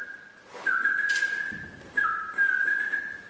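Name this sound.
whistling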